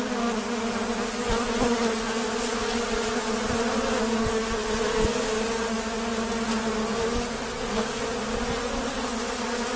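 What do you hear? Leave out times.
A steady low buzzing drone with a slightly wavering pitch, with a few faint clicks scattered through it.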